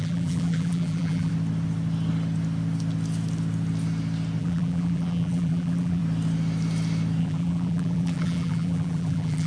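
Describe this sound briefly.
Steady low hum made of several fixed tones, with faint scattered clicks and brief rustling over it.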